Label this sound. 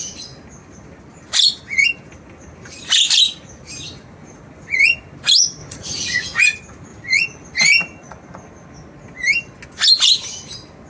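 myna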